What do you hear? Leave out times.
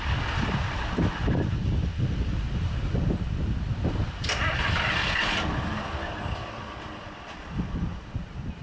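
Ford F-700 rollback truck's engine being started after sitting unused: it cranks and catches, dips briefly.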